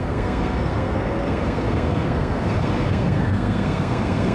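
Steady low rumble of a train, growing slightly louder as it approaches.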